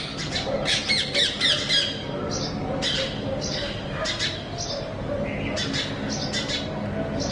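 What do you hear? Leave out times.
House sparrows chirping: a busy, uneven run of short, sharp chirps, thickening into dense bursts at times.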